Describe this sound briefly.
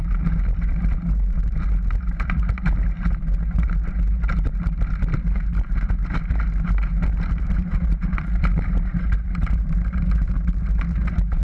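Wind buffeting the microphone over the rattle and clatter of a mountain bike rolling fast down a dirt forest trail.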